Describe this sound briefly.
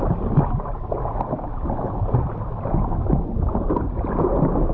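Water splashing and sloshing with irregular small knocks, and wind buffeting the microphone.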